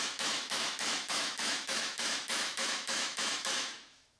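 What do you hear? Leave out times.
Hammer driving a steel roll pin into a riding mower's steering shaft.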